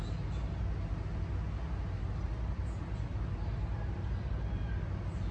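A steady low rumble, even in level throughout.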